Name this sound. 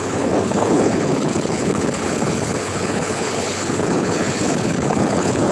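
motorboat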